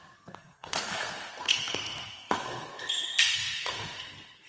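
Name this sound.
badminton racket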